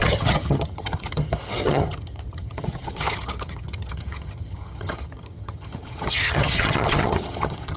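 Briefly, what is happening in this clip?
Clear plastic bags wrapping model-kit parts sprues crinkling in irregular bursts as they are lifted out of the box and handled, with a few sharp clicks between them.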